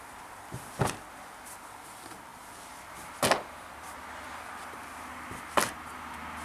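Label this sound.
rug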